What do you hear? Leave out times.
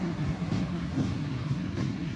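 Passenger train coaches rolling past close by: wheels clacking over the rail joints over a steady low hum.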